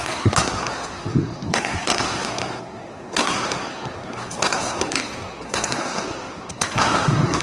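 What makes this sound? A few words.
badminton shuttlecock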